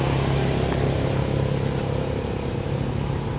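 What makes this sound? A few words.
engine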